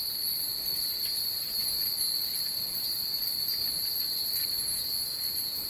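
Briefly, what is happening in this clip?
Many Japanese wind chimes (fūrin) tinkling now and then, light scattered rings, over a steady high-pitched whine that runs unchanged throughout.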